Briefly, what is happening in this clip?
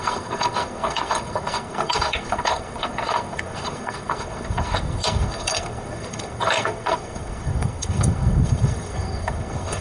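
Scattered metallic clinks, clicks and jangles of hand tools and fasteners being handled.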